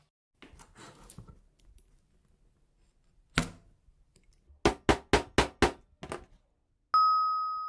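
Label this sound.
heat gun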